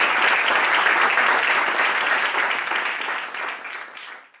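Audience applauding, dense steady clapping that fades out near the end.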